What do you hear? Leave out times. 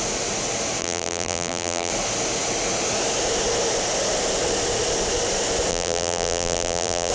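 Jet engines of an F/A-18 Hornet and rushing air, heard from inside the cockpit in flight: a steady roar with a high whine.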